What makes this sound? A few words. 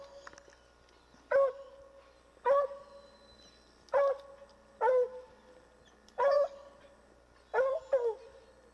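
dog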